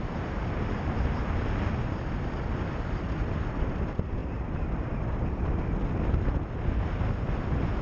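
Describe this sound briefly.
Motorcycle riding: wind rushing over the microphone with the engine running underneath.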